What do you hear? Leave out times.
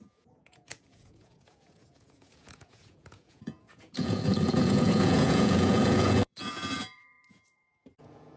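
Cordless drill boring into and working the sheet steel of a pot lid, heard in short separate runs with gaps.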